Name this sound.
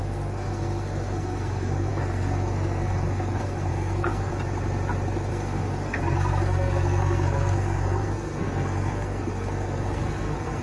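diesel engine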